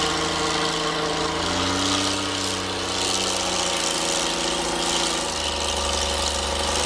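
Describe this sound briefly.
Heavy engine of a large wheel loader working in snow.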